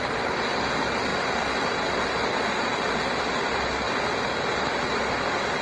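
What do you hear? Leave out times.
Gas torch flame burning steadily with a loud rushing noise as it melts scraps of gold into a bead.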